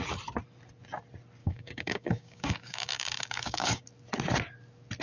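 Printed paper cover insert of a DVD case being torn by hand: a string of short ripping and crackling tears, the longest about three seconds in.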